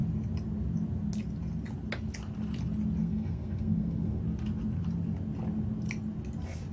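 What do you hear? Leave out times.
Close-miked chewing of soft chocolate cake, with many short wet mouth clicks and smacks.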